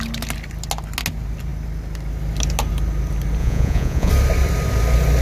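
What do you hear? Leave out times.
A car tyre rolling over plastic toys and crushing them: repeated sharp cracks and crunches of snapping plastic.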